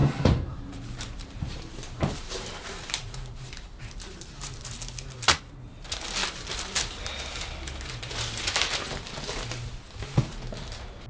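Paper rustling as envelopes and a newspaper are handled and sorted on a table, with a few sharp knocks.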